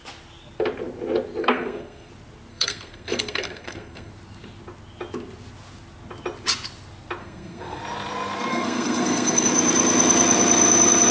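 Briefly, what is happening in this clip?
A few scattered clicks and knocks.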